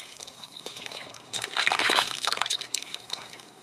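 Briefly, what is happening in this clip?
Water trickling and splashing in short, irregular spells.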